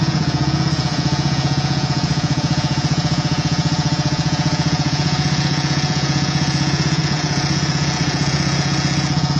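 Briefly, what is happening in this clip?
Hightop HT10 mini excavator's engine running at a steady speed while the machine digs, with no change in pitch or level.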